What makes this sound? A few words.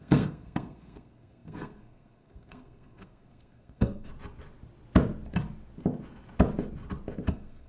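chisel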